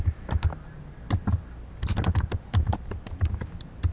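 Computer keyboard being typed on: faint key clicks in short, irregular runs as a name is entered.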